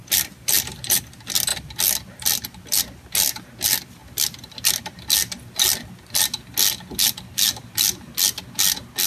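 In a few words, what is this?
ratchet wrench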